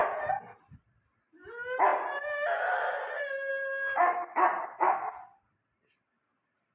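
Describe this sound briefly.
A dog howling in about five long, fairly level calls with pauses between them, broken by short barks.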